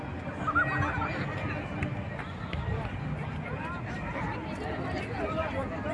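Children squealing and shouting over the chatter of a crowd, with a loud high squeal about a second in.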